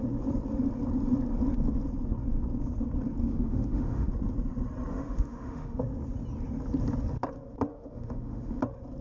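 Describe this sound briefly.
Steady rumble of a cyclocross bike being ridden over sand and grass, picked up by a bike-mounted action camera: tyre noise on the dirt mixed with wind on the microphone.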